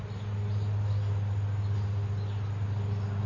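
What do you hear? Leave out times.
A car passing on a residential street.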